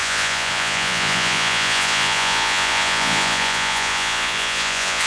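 Ice hockey arena ambience during play: a steady wash of crowd noise with skates and sticks on the ice, and a single sharp click about one and a half seconds in.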